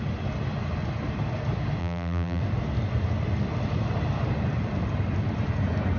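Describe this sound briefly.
Intermodal freight train's container cars rolling past, a steady rumble of wheels on the rails.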